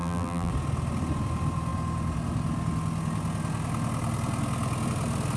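Diesel engine of a New Holland TS6030 tractor idling steadily.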